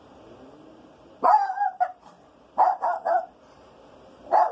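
Small Maltese dog barking in short bursts: a couple of barks about one and a half seconds in, a quick run of three near the middle, and two more near the end.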